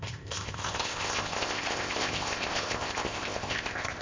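Audience clapping, starting about a third of a second in and then holding steady.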